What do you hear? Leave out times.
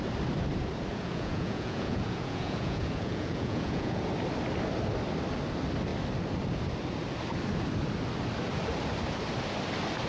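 Steady rush of wind and water.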